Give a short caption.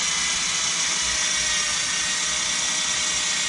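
Electric hand drill, first given a few short trigger bursts.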